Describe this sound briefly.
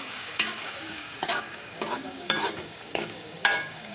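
A steel ladle scraping and clanking against a steel kadai, about a dozen irregular strikes with a short metallic ring, as chillies, garlic and mustard seeds are stirred in hot ghee; a steady sizzle of the frying runs underneath.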